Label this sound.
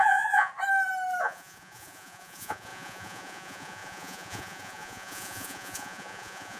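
rooster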